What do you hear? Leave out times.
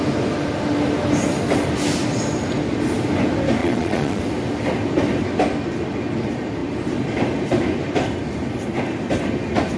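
A passenger train of LHB coaches pulling in along a station platform.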